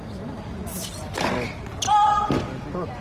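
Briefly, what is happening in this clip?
Tennis serve.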